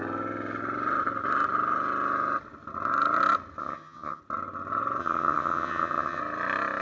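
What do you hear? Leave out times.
Can-Am ATV engine revving hard as the machine churns through a deep mud hole.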